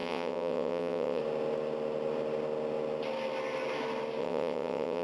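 Wood chipper's petrol engine running at a steady speed, with a rushing hiss over it that eases about half a second in and picks up again just past halfway.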